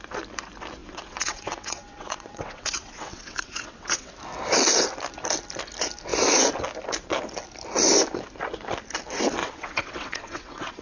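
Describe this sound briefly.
Close-up eating sounds: a person biting and chewing food, with crunching and many small wet mouth clicks, louder in a few spells.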